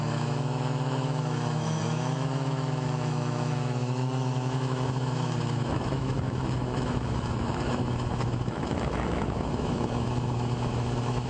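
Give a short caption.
Hexacopter's electric motors and propellers whirring from on board, a steady pitched hum that dips and rises again and again as the throttle changes.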